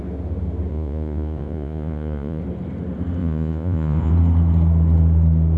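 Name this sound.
airplane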